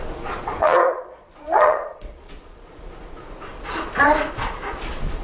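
German Shepherd Dog barking twice, about a second apart, two loud short barks.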